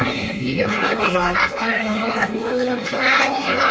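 Several people and children talking and calling out at once, their voices overlapping, with two quick high rising calls in the second half.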